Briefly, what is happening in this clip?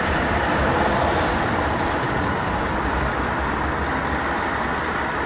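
Steady, even rush of distant road traffic.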